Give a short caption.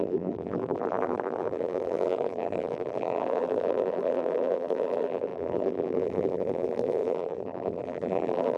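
Longboard wheels rolling over rough asphalt: a steady rolling rumble that swells and eases a little as the board moves along.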